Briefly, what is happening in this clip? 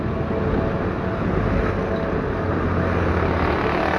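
Motorcycle riding on a paved road: steady engine hum mixed with wind and road noise.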